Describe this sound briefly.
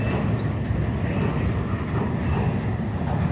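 Norfolk Southern freight train rolling slowly as it stops in the yard: a steady rumble of the cars, with short high-pitched squeals from the wheels and brakes coming and going.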